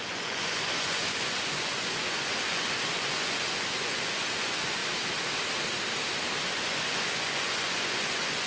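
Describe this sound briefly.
Steady rain-like hissing noise that slowly builds.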